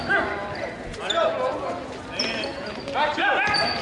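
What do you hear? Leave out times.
A basketball dribbling and bouncing on a hardwood gym floor during live play, with repeated sharp bounces. Voices of players and the crowd carry and echo through the gymnasium around it.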